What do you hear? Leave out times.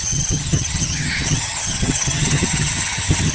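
Onboard sound of a small electric RC buggy being driven over rough ground.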